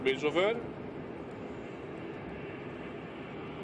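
Steady, even noise inside a Scania truck cab, following a short phrase of a man's voice near the start.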